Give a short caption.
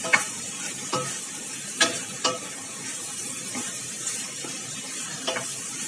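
Chicken and sliced fresh mushrooms sizzling steadily in a stainless steel pot as they are stirred with a wooden spoon, the spoon knocking against the pot now and then.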